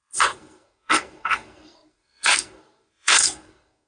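A kitchen knife slicing a piece of ginger on a plastic cutting board: about six separate cuts at an uneven pace, each a short, sharp knock of the blade against the board.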